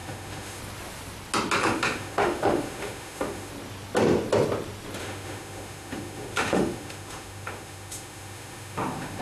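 Plastic clicks and knocks from the tumble dryer's plastic housing and its screws being worked loose and handled. Several short clusters of clattering, the loudest sharp knock about three and a half seconds in.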